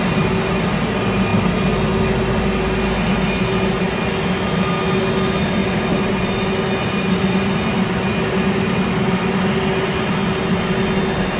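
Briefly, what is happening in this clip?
Twin turboprop engines of a Beech King Air 250 running steadily.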